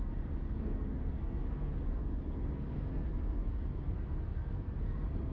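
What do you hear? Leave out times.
Steady low rumble of a car driving: engine and road noise heard from inside the cabin.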